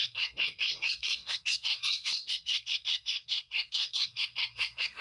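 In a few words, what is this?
animal call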